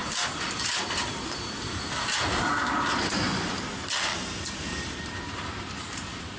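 Screwdriver working a small screw out of a vending machine's spiral-motor mount: several sharp, irregular clicks with some light scraping.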